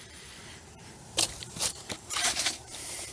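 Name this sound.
footsteps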